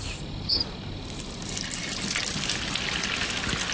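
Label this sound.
ambience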